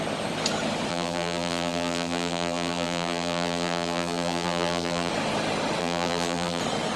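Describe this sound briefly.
2003 Goodman CPLE24-1A central air-conditioner condensing unit running: a steady low hum under the even rush of its condenser fan.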